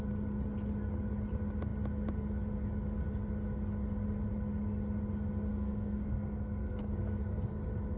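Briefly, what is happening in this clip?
Boeing 737-8 MAX's CFM LEAP-1B engines at low taxi power, heard inside the cabin as a loud, steady hum with a low rumble and a few faint clicks. The pitch stays level throughout, with no spool-up for takeoff.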